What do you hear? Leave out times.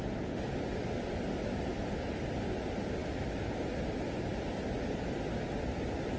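Steady white-noise hiss for sleep, even and unbroken, with no rises, drops or separate sounds.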